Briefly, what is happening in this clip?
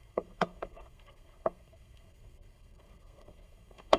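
Light clicks and taps of hard plastic as the cord wires are pressed into the Schumacher battery maintainer's plastic case.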